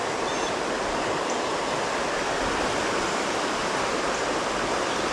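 Shallow, rocky mountain trout stream rushing steadily over its stony bed, a constant even noise of flowing water.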